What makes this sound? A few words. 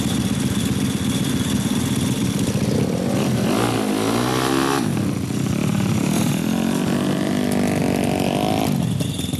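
motorcycle engine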